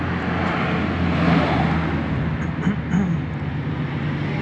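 Road traffic: a motor vehicle's engine running close by with a steady low hum, growing louder about a second in as it passes.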